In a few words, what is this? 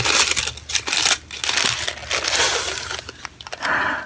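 tissue paper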